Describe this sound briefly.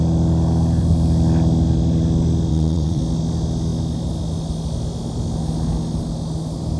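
A steady low motor hum, with a constant high insect buzz over it.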